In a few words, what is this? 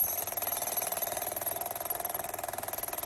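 jackhammer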